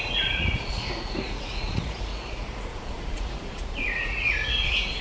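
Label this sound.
songbird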